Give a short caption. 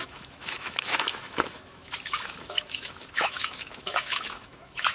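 Large knife slicing off the stem end of a whole jackfruit, cutting through the knobbly, sappy rind in a quick irregular run of short, sharp cuts and scrapes.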